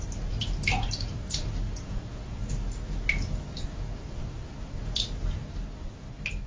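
Water dripping: a dozen or so irregular single drops plinking over a low steady rumble.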